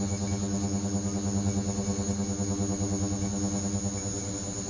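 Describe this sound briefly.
Ultrasonic tank with 28 kHz and 72 kHz transducers running in water, giving a steady buzzing hum.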